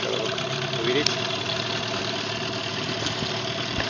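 Motorboat engine idling steadily, throttled back to let the boat slow.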